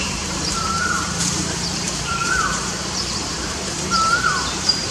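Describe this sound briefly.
Outdoor ambience with birds calling: scattered short high chirps.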